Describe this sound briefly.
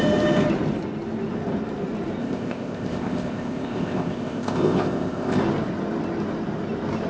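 Vintage Manx Electric Railway electric tramcar running along the track, heard from the motorman's platform: a steady rumble of wheels on rail with irregular clicks and rattles over the joints.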